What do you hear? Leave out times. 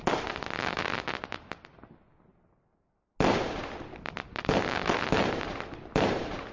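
Aerial firework shells bursting in a dense barrage of bangs and crackle.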